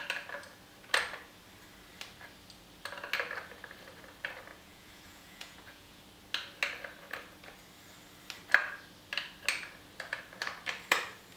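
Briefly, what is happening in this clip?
Metal tools and fork parts being handled on a workbench while a RockShox Boxxer fork's air-side top cap is unscrewed: irregular clicks, clinks and taps.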